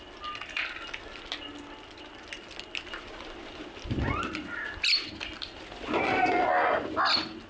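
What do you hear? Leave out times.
A flock of house crows cawing.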